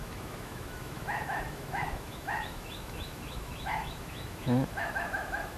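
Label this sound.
dog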